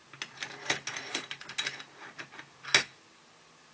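Handling clicks and rattles of a Bessey tabletop vise being loosened by hand and a microphone capsule taken out of its jaws, a quick run of light metal clicks ending in one sharper click about three seconds in.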